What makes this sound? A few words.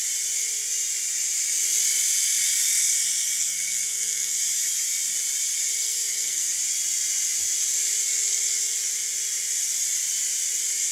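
RC helicopter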